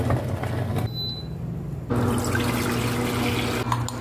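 Water running into a kitchen sink as a steady rush. It drops away for about a second a little after the start, then returns, with a few clicks near the end.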